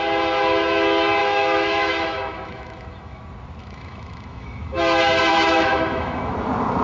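Diesel freight locomotive's multi-chime air horn sounding a long blast, then a shorter one about five seconds in, with the rumble of the approaching train growing louder near the end.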